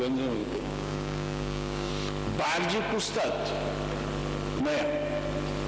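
A steady buzzing hum that holds one pitch with many even overtones, under a man's voice speaking in short phrases about half a second in, around two and a half seconds in and near the end.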